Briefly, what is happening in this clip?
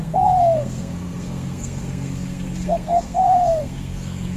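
Spotted dove cooing.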